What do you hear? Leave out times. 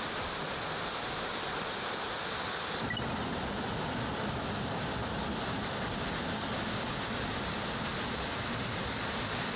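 Kasagi Fudo Falls' 40 m tiered male fall.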